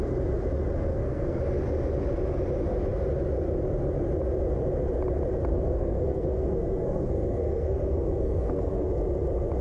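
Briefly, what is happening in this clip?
Steady wind rumble and road noise on an action camera riding along on an e-bike.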